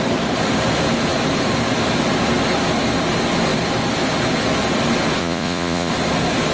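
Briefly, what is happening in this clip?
Steel coil processing line running: sheet steel unwinding from a coil and feeding through a cluster leveler, a loud steady mechanical drone with a faint steady high whine.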